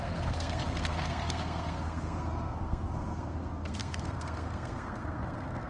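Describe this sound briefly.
Bass boat's bow-mounted electric trolling motor humming steadily under a wash of water and air noise.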